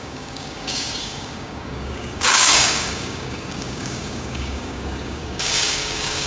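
Packing materials handled while artworks are unwrapped: a short rustle about half a second in, a sudden loud rasp from the plastic wrapping about two seconds in, then paper wrapping rustling near the end.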